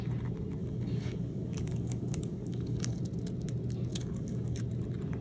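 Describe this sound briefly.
A Syrian hamster nibbling a dry round cracker: many quick, faint crunches and crackles from its small bites, over a steady low hum.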